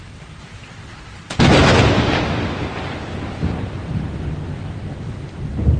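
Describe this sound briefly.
Thunderstorm: steady rain.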